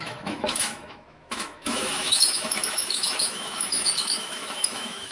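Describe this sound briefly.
Cordless drill running in bursts as it bores through and works the holes in the stove's thin sheet steel, a motor whine with gritty metal noise.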